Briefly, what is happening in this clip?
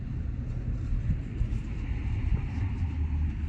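Wind buffeting the microphone outdoors: a steady, uneven low rumble with a faint hiss above it, and no distinct events.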